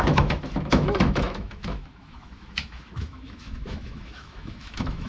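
Rapid knocking and thudding in a plastic fish crate for about the first two seconds, as a freshly gaffed mackerel thrashes against the crate and the gaff knocks in it, then only a few scattered clicks.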